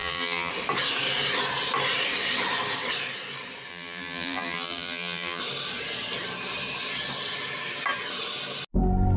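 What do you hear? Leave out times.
Grated carrots cooking in a pot, stirred and scraped with a spoon, under a steady sizzle. About eight sharp clinks of the spoon against the pot's side ring out through it.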